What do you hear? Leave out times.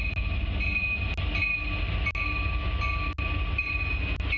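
A diesel freight locomotive's air horn sounding as the train approaches a grade crossing, over the low rumble of the engines.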